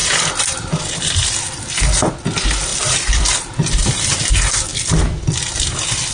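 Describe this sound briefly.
Hands mixing and kneading a moist, crumbly mashed red-lentil kebab mixture in a glass bowl.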